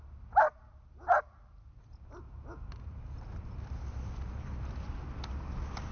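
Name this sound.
dog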